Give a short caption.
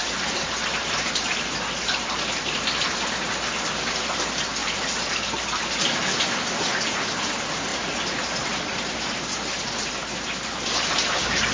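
Steady rain falling.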